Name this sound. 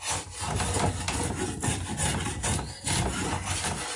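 hand plane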